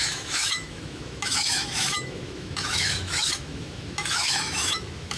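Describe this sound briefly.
Steel cleaver blade sharpened on a whetstone.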